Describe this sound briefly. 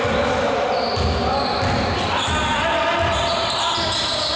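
Basketball game sounds in a large gym hall: the ball bouncing on the wooden court amid short knocks and players' voices calling out.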